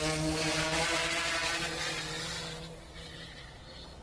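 Multirotor camera drone's propellers humming steadily, fading away over about three seconds as the drone flies off into the distance.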